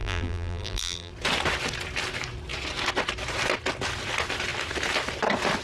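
White plastic shipping mailer crinkling and crackling as it is cut and pulled open by hand, in a string of irregular snaps, with one sharp click about half a second in.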